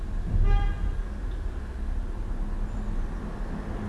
Soundscapes > Indoors
Here's one of them :) Recorded indoors on a Tascam FR-AV2 with rode nt5 in a XY configuration.